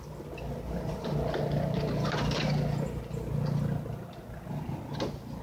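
A dog hopping back onto a raised fabric-and-metal-frame dog cot: a brief scrape and rattle about two seconds in, with a few lighter clicks, over a steady low hum.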